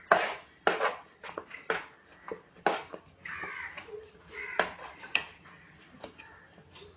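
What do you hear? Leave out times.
A spatula clacking and scraping against a heavy, thick-bottomed uruli as thick, sticky halwa is stirred and turned.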